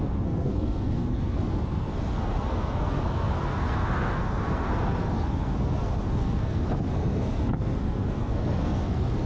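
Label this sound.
car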